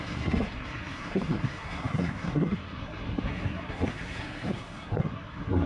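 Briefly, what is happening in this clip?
Wind buffeting the microphone: irregular low thumps over a steady rushing noise.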